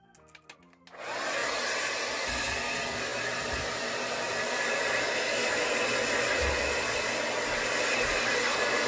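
Handheld hair dryer switched on about half a second in, blowing steadily at full speed, with a few low buffeting thumps, then switched off just before the end.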